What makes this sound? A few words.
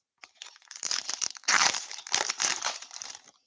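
card pack wrapper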